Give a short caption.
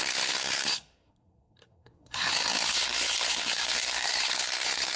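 Milwaukee M18 Fuel Gen 3 impact driver on high, hammering 6-inch TimberLOK structural wood screws in one after another.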